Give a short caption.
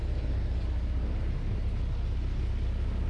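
A fishing boat's engine running with a steady low rumble.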